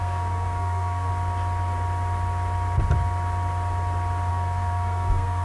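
Steady electrical hum with faint, steady high-pitched whining tones over it, the background noise of the recording setup; a single soft knock just under three seconds in.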